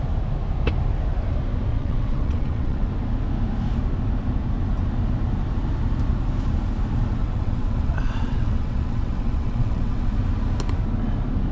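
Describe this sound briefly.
A steady low vehicle rumble.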